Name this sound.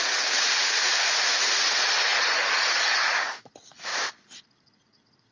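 hiss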